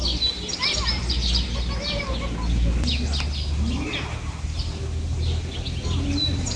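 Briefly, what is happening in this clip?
Many small birds chirping and singing in the trees, with wind rumbling on the microphone underneath.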